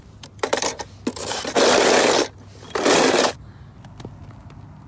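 Snow crunching and scraping in three bursts, the longest and loudest lasting about a second, as toy cars are pushed into it.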